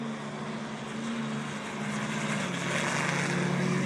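Two heavy-duty pickup trucks, a Ford Super Duty and a Ram, accelerating hard side by side down a drag strip, their engines growing louder as they come past. The engine note steps down in pitch about two and a half seconds in as a gear changes.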